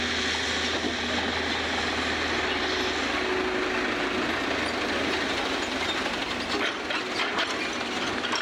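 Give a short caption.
Hitachi hydraulic excavator at work, its diesel engine running steadily under load while it digs and swings, with loose soil pouring into a dump truck's bed.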